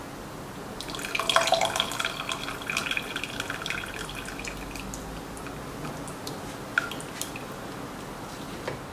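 Chicken broth trickling and dripping back into a stainless stockpot from a lifted mesh strainer of boiled soup vegetables. It starts as a splashing trickle about a second in, thins out after about four seconds, and ends in scattered single drips.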